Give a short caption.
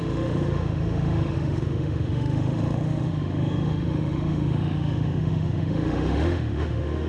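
Honda CRF230 dirt bike's single-cylinder four-stroke engine running at low revs, the throttle rising and falling as the bike picks its way over rocks and roots. Clattering and scraping from the bike over the rough ground runs through it.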